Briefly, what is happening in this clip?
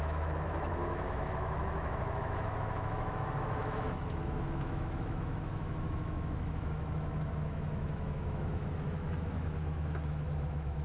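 A V8 truck engine heard from inside the cab while driving, pulling steadily. Its note rises and falls.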